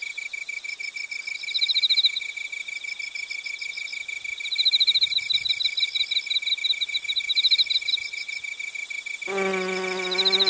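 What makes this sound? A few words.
insects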